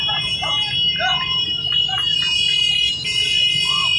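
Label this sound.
siren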